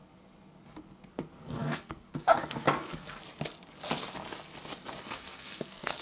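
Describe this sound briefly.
A cardboard box being handled: lifted, tilted and moved about on a table.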